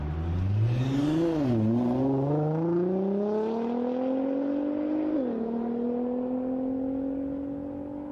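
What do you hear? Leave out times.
Stage 2-tuned Nissan R35 GT-R with an HKS exhaust, its twin-turbo V6 accelerating hard and shifting up several times, the pitch dropping sharply at each shift.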